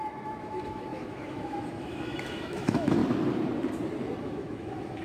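Echoing sports-hall ambience with faint voices. A held shout from just before fades out at the start, and a single sharp thud comes about two and a half seconds in.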